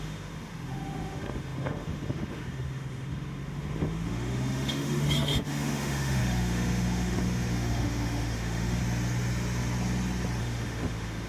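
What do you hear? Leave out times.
Engine of a pickup-type safari truck running as it drives along a rough dirt road, its pitch rising and falling as it speeds up and slows.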